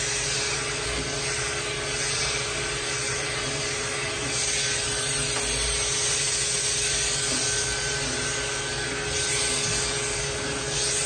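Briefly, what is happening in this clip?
Andis two-speed electric pet clipper buzzing steadily as it shears a Persian cat's coat, over the steady rushing of a clipper vacuum drawing the cut hair off the blade.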